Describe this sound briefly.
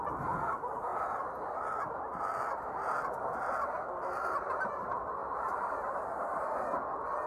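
A large flock of white laying hens clucking together in a steady, unbroken chorus.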